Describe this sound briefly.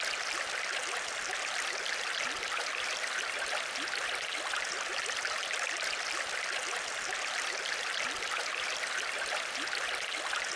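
Aquarium bubbling: a steady stream of small air bubbles rising and popping, many tiny pops over an even watery hiss.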